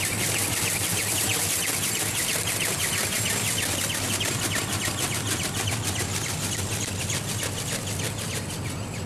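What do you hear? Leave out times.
Battery-powered flapping-wing ornithopter in flight.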